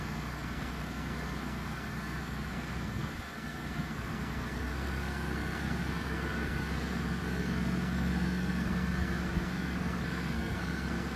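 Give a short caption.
Allis-Chalmers D19 tractor's six-cylinder engine starting up and running.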